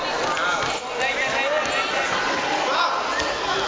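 Indistinct overlapping voices of spectators and coaches in a sports hall, with a few dull thumps, one about a second in.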